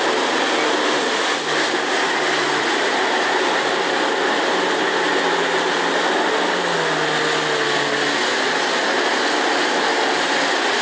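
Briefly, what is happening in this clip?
Motorboat engine running at speed while towing inflatable tubes, its pitch dipping and recovering a few times, under the steady rush of churned water from the wake and wind.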